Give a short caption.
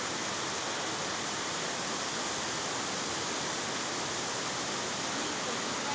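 Steady rushing roar of a waterfall cascading over rocks, with faint voices of people here and there.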